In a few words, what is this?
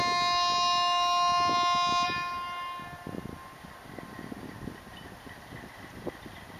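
train horn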